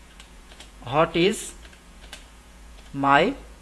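Computer keyboard typing: a run of light key clicks as a search query is typed. Two short bursts of voice, about a second in and near the end, are louder than the keys.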